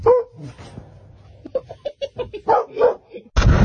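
A dog gives a short yip, then a quick run of short barks and yips. Near the end a much louder noise cuts in.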